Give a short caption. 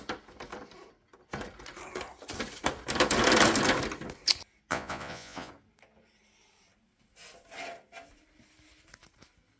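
Hands working a ceiling-mounted low-pressure sodium light fitting loose: irregular knocks, clicks and rubbing of its plastic cover and metal housing.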